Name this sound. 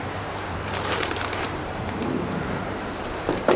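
handling noise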